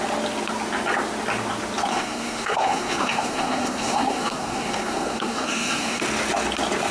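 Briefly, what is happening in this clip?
A dog eating moist homemade food from a stainless steel bowl.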